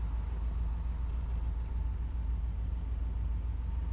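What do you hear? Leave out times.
Volkswagen Kombi's engine running, heard from inside the van: a steady low rumble with an even road-and-air hiss over it.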